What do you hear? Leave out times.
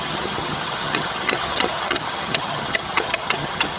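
Hammer striking steel nails being driven into an elm log.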